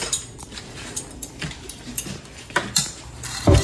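Chopsticks clicking and knocking against a frying pan as fettuccine is pushed down into boiling water, in scattered taps, with a heavier thump near the end.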